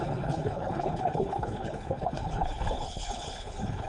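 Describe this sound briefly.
Underwater sound of scuba divers breathing through their regulators: a steady crackling and bubbling of exhaled bubbles over a low rumble.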